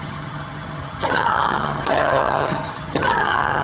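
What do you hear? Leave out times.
Tennis rally on grass.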